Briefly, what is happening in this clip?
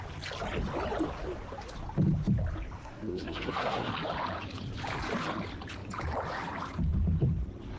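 Double-bladed kayak paddle strokes from a Tucktec folding kayak.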